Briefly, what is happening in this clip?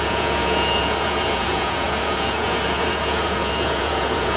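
Deckel-clone D-bit cutter grinder running with a steady whir while it takes a very light finishing grind on the flute edges of a carbide end mill.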